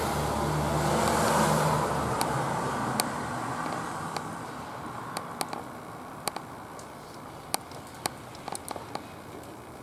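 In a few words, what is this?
vehicle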